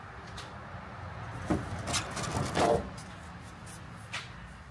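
Plastic inner trim panel of a Ford F-150 tailgate being pried up and lifted off: a short run of scraping and knocking, loudest just before three seconds in, then one more click.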